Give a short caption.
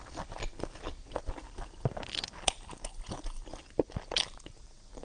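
Close-miked chewing and mouth sounds of a person eating wide noodles in chili sauce: a run of short, irregular clicks.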